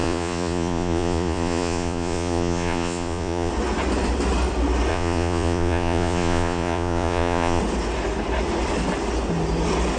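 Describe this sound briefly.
Cars of a Norfolk Southern intermodal freight train, truck trailers and containers on flatcars, rolling past close by: a steady, loud rumble of steel wheels on rail with clicking over the rail joints.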